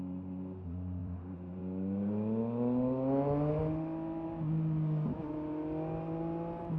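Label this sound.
motorcycle exhaust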